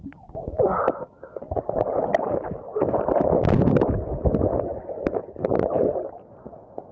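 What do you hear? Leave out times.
Seawater sloshing and gurgling around a camera held at the ocean surface, dull and muffled as waves wash over the lens.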